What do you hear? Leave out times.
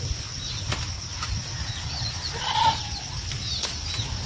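Thin bamboo strips clicking and rustling as a basket is woven by hand, over a steady high-pitched drone.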